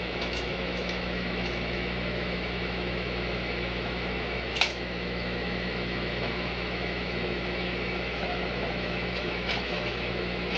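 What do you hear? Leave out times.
Industrial overlock sewing machine humming steadily, with a few sharp clicks and rustles as the fabric is handled at the presser foot.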